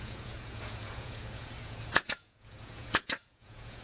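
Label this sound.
nail gun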